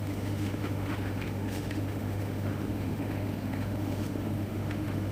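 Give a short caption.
A person faintly slurping and chewing a mouthful of instant ramen noodles, in scattered short wet smacks and clicks, over a steady low hum.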